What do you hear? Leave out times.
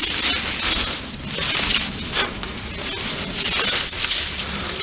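Tall dry grass and reeds rustling and crackling in irregular strokes as someone walks through them, brushing past the stems.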